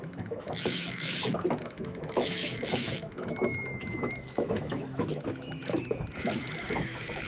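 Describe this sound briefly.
Spinning reel being cranked in while a hooked fish is played, its gears whirring and clicking in repeated spells of winding.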